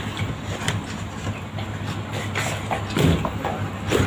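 A Nike Zoom Vaporfly Next% 2 running shoe handled in its cardboard shoebox: one sharp thump about three seconds in as the shoe is set down in the box, then a few lighter knocks near the end.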